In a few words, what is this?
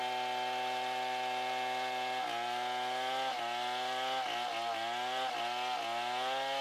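chainsaw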